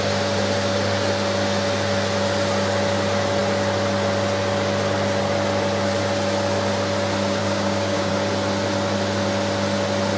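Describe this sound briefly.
Vacuum cleaner running steadily, a constant motor hum with a hiss.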